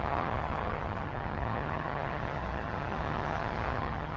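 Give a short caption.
Steady road-traffic noise.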